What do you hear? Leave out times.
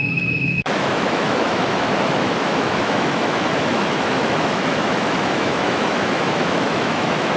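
Railway wheels squealing briefly with a steady high tone.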